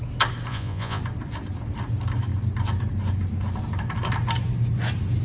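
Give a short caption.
Scattered metallic clicks and clinks of hand tools and small parts as the ten-millimetre bolts and air-cleaner parts come off a Honda GX200 engine.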